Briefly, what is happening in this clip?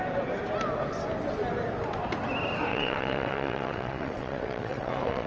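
Indistinct voices of players talking and calling out across an open football field, with a few sharp knocks.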